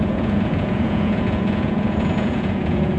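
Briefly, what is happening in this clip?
Cabin noise inside a moving Scania articulated city bus: steady engine and road noise with a whine that drifts in pitch.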